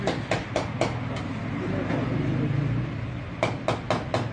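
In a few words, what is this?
knocking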